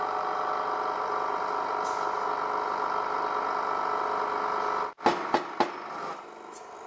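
Hydraulic press pump humming steadily as the ram forces a cylinder liner into an engine block, cutting off suddenly about five seconds in. Three sharp cracks follow as the liner jumps down, snatching on retaining compound that has started to set.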